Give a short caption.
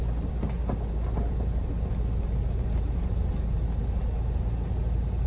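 Car driving on rough, snow-covered roads: a steady low rumble of road and engine noise.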